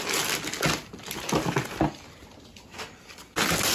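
Christmas wrapping paper crinkling and rustling in scattered bursts as presents are unwrapped, fading to a quieter stretch. About three and a half seconds in, a sudden louder rush of paper noise comes in as a wrapped present is gripped and torn into.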